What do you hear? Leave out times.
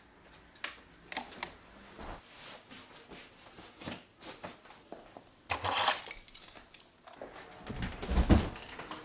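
Close handling sounds of someone getting dressed: shoelaces pulled tight on a sneaker and clothing rustling, with scattered small clicks and several brief swishes.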